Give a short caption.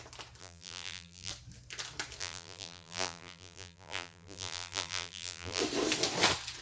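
Packing tape being picked at, peeled and torn off a cardboard shipping box by hand, with crinkling and ripping.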